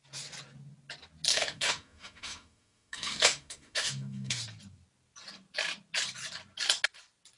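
Scissors snipping through paper in a run of quick, irregular, faint cuts, trimming small triangles out of a leaf shape; the snipping stops about six and a half seconds in.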